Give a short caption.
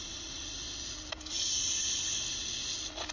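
Wood lathe spinning a maple burl bowl blank with a steady hum, while a hand-held turning tool cuts the wood in several spells of rasping shaving noise with short pauses between.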